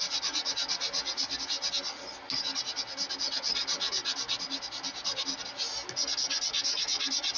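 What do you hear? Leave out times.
Prismacolor colored pencil scratching back and forth on smooth Bristol paper as an area is shaded in, in stretches of quick, rapid strokes broken by short pauses.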